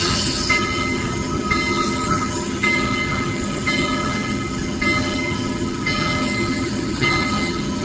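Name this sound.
steam locomotive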